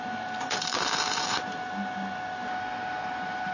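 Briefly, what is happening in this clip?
Wire-feed welder tack-welding a steel exhaust tube.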